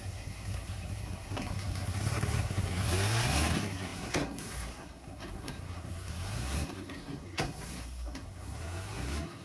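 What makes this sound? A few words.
heavy machinery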